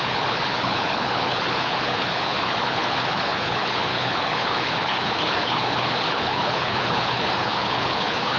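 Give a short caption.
Steady rain falling on plants and wet ground, an even hiss that does not let up.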